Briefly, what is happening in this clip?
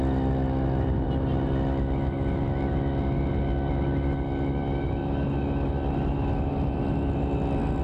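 Honda Beat scooter's single-cylinder four-stroke engine under way through an MP7 'hiung' regulation aftermarket exhaust.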